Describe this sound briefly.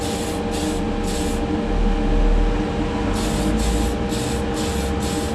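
Aerosol spray paint can sprayed in short hissing bursts.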